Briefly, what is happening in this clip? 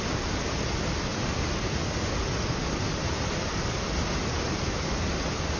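River water pouring over a mill weir and crashing into the foaming pool below: a loud, steady rush.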